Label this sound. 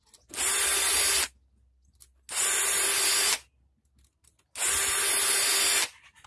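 power drill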